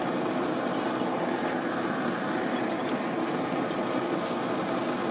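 Homemade forge's pipe burner running with a steady rushing noise that does not change.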